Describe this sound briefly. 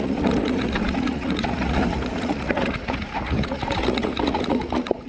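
Mountain bike riding fast down a rough dirt and rock trail: tyres crunching over gravel with a steady stream of rattles and clacks from the chain and frame.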